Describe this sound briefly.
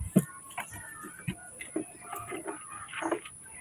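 Light scattered clicks and ticks from a fishing rod and spinning reel being handled, with faint bird chirps.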